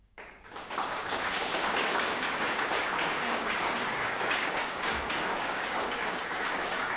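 Audience applauding. The applause starts after about half a second of quiet, swells within a second, holds steady and fades out near the end.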